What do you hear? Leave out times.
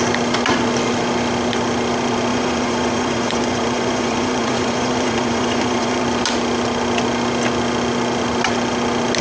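Scattered small metallic clicks and taps as bolts are turned by hand into a BMW straight-six's water pump pulley.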